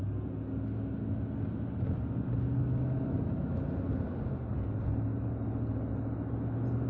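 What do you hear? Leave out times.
Car driving along a city road, heard from inside the cabin: a steady low engine hum over tyre and road noise.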